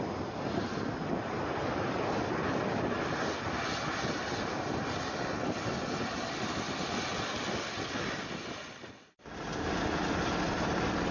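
A 4x4 off-road vehicle driving across desert gravel, heard from outside as a steady engine-and-tyre rumble as it approaches. After a sudden cut about nine seconds in, it becomes louder, steady engine drone and tyre noise heard from inside the cab on a dirt track.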